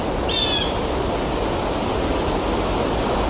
Kings, Subd. B, NS, Canada - Helicopter resonating the hills and blue Jays
This helicopter flew over several time while we were here. Sometimes its drone reverberated in the hills. In the quiet between Blue Jays chattered.